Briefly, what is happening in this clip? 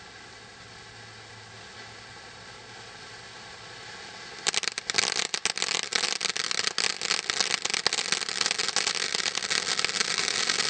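Phoenix Rising gold display fountain firework burning.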